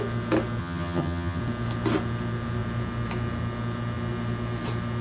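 Packing tape being peeled and torn off a cardboard delivery box: a few short rips and rustles, over a steady low electrical hum.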